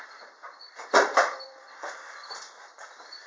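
Two sharp knocks in quick succession about a second in, over faint handling and shuffling noise.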